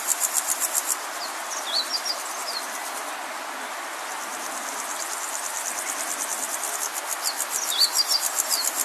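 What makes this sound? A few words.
insects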